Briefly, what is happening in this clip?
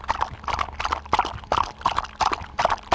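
Horse hoofbeats clip-clopping in a steady, quick rhythm, as of a horse being ridden.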